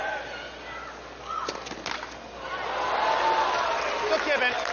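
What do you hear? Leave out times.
Tennis ball being struck with racquets during a point, heard as a few sharp pops.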